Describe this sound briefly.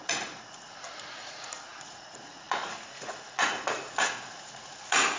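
Wooden spoon stirring chopped onion and tomato frying in oil in a frying pan.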